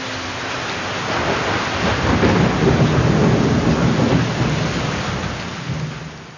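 Rain falling steadily with a low rolling rumble of thunder. It swells about one and a half seconds in, holds, then fades away near the end.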